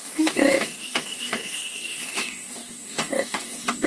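A litter of newborn piglets suckling at the sow: short grunts and squeaks, with one long high squeal held for about two seconds starting about half a second in.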